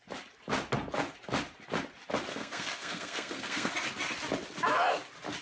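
Blind-bag toy packets shaken inside a fabric storage box: a run of knocks and thuds as the packets tumble, then steady crinkly rustling.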